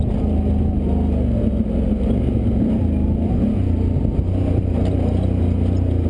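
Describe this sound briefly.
ATV (quad) engine running under load on a dirt trail.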